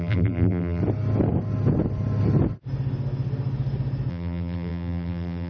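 Wind buffeting the microphone with a few handling clicks, then after a sudden cut a steady low machine throb that pulses rapidly and evenly.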